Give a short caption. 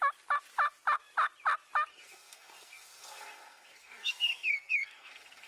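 Turkey yelping.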